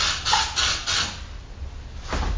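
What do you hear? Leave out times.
Aerosol can of 1K acrylic primer filler spraying in short bursts.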